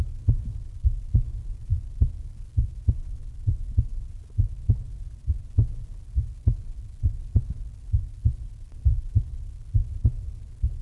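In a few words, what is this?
rhythmic thumping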